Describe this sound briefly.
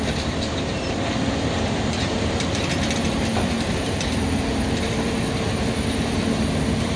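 Custom-built Vogel self-propelled squash harvester running: a steady engine drone under the continuous rattling clatter of its rod-chain conveyors.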